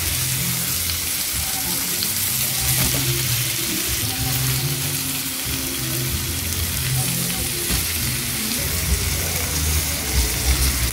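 Sausage slices and onion frying gently in oil in a pan, with a faint, steady sizzle and a few small taps near the end.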